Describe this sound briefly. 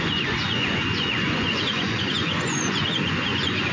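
Sooty-headed bulbuls chirping over and over in quick, short notes, over a steady background hiss.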